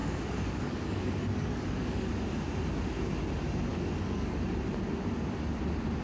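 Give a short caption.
Kaohsiung light rail tram approaching along the grassed track and pulling into the station, a low rumble that grows steadily louder as it nears.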